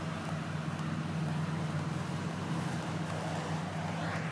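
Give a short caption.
Lamborghini supercar engines idling together in a stopped line, a steady low drone.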